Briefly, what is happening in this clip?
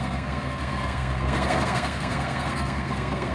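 Komatsu PC38 mini excavator's diesel engine running steadily under load as its hydraulics work the arm and bucket in a gravel pile, with a handful of short knocks and clanks from the bucket and gravel.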